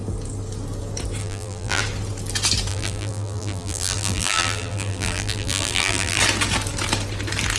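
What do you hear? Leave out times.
Egg-soaked bread frying in a non-stick pan, a faint steady sizzle.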